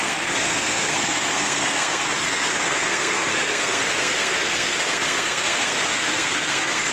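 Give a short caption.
Loud, steady rush of a waterfall and the rocky stream below it in heavy rainy-season flow.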